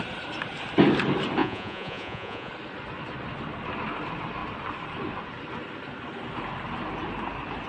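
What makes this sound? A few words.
truck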